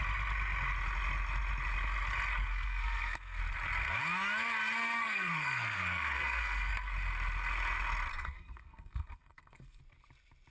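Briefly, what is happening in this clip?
Husqvarna 346XP two-stroke chainsaw running at high revs.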